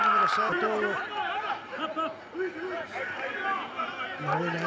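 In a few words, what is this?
commentator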